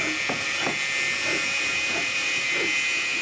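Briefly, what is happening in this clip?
Electric angle grinder with an abrasive cut-off disc cutting steel rebar, running with a steady high whine and many short knocks underneath.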